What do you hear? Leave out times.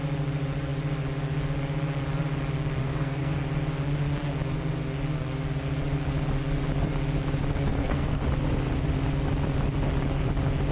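Small multirotor drone's motors and propellers humming steadily, picked up by its own onboard camera, with a low rumble of air buffeting underneath; the pitch shifts slightly now and then.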